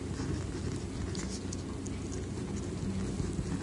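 Pen writing on paper: faint, short scratching strokes over a low, steady background hum.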